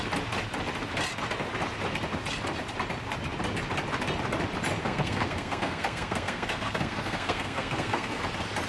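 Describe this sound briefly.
Passenger coaches and a caboose rolling past at speed: steel wheels on the rails give a dense, steady clatter full of quick clicks.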